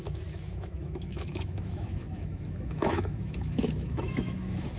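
Keys jangling and scraping as they are used to slit the packing tape on a cardboard box, with scattered clicks and a sharper knock about three seconds in, over a steady low hum.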